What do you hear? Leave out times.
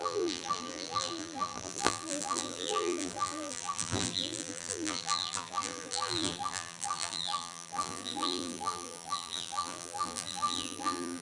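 Domestic pigeons cooing while they feed, with occasional wing flaps. Behind them a bird chirps in a quick, steady repeating pattern.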